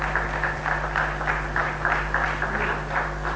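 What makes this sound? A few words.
applause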